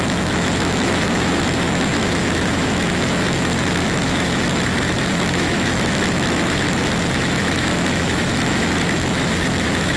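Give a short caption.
Small propeller plane's engine droning steadily in flight, heard loud from inside the cabin: an even hum with steady low engine tones.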